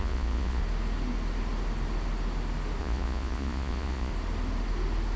bahnhof lichtenberg, Berlin, germany - departure
take the night train to budapest.
on the platform.
2 x dpa 6060.